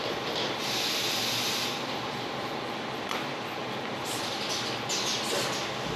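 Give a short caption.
Steady running noise of a roller paper-gluing machine and electric fans. Over it, grey-board box cases slide and rustle as they are handled.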